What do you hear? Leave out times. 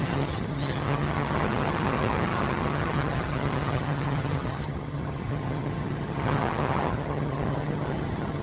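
Wind buffeting a helmet camera's microphone during a parachute descent under an open canopy: a steady, loud rushing noise.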